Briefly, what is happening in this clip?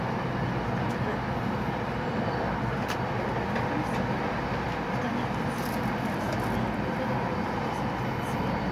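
Steady running noise of an E2 series Shinkansen at speed, heard inside the passenger cabin: an even rumble and rush with faint steady tones and a few light clicks.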